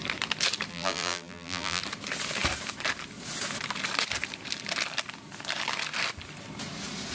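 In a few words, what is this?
plastic packaging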